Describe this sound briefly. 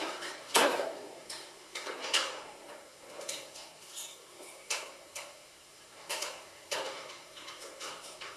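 Chrome wire warming rack clanking and rattling against a gas barbecue's metal hood and body as it is slipped into place. The knocks come irregularly.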